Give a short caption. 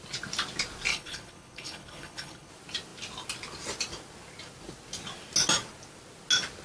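Spoon and chopsticks clicking and clinking against bowls and a pot while eating ramyeon, with a few sharper clinks.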